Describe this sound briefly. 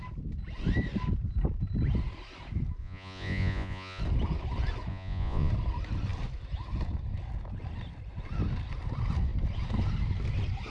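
Arrma Senton 3S RC short-course truck's brushless motor whining in bursts as it drives through sand, under heavy wind buffeting on the microphone.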